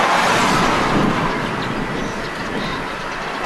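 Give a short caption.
Two road vehicles passing on an asphalt road.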